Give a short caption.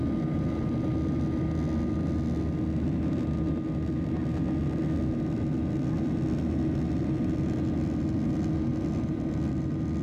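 Cabin noise of a Boeing 737 in its climb after takeoff, its jet engines running at climb power: an even, steady low rumble with a constant hum and a faint high whine.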